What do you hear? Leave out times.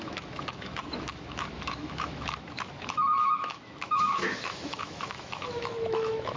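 A carriage horse's hooves clip-clopping steadily on a paved street.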